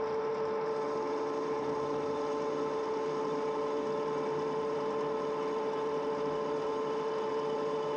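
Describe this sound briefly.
Edgwick metal lathe running under power, a steady gear whine from the headstock.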